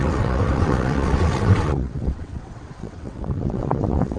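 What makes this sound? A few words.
wind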